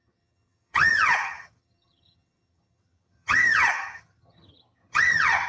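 Mouse-deer (kancil) lure call played for hunting: a loud, short squeal whose pitch shoots up and then falls away, repeated three times, about half a second in, just past the middle and near the end.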